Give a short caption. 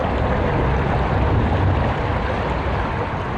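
Riverside ambience under a road bridge: a steady rush of water and traffic noise.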